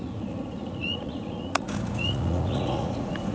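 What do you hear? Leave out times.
Outdoor natural ambience.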